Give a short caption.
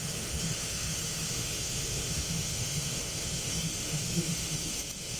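Hot-air rework station blowing a steady hiss of hot air over a newly placed charging IC on an iPhone logic board to reflow its solder.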